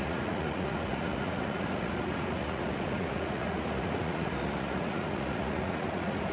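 Steady hum and hiss of an E7-series Hokuriku Shinkansen train standing at the platform, its onboard equipment running while it waits.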